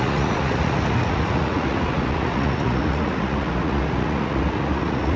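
Steady hum of city traffic from the streets below, with no single vehicle standing out.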